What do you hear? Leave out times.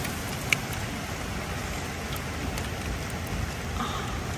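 Snail shells clicking and knocking as they are handled on a wire grill: a few sharp clicks.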